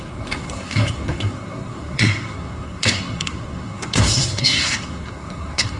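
Wire strainer lifting freshly boiled noodles out of a stainless steel pot: a few sharp clinks of the strainer against the pot, and water dripping and splashing back in, longest about four seconds in.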